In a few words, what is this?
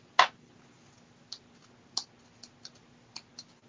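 paper handling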